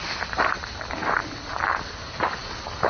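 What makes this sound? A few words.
footsteps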